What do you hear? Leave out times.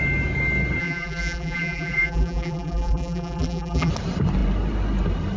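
Low steady rumble of a car idling, heard from inside the cabin while waiting at a level crossing.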